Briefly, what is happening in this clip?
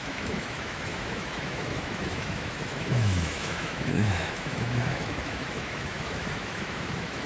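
Steady rain, an even hiss of drops on a surface, as a cozy cabin ambience bed. A few brief low sounds stand out above it.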